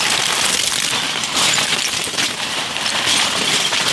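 Lumps of charcoal poured from a sack, clattering into a concrete-block cooking pit as a dense run of sharp clicks and rattles.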